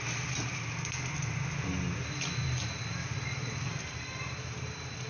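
Deep-frying oil sizzling faintly under a low steady hum, with a few light metallic clicks as a wire strainer full of fried ghughra is shaken and tapped against the pan.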